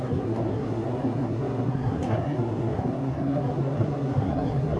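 Steady low road and engine rumble of a car driving on a highway, heard from inside the cabin.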